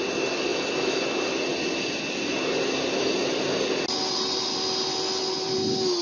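Homemade metal-melting furnace running: a steady rushing noise with a high whine, which shifts about three and a half seconds in and then falls in pitch near the end as the molten brass is poured.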